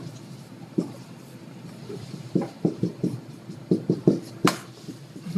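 Dry-erase marker writing on a whiteboard: a string of short strokes and taps as characters are drawn, with one sharper tap a little before the end.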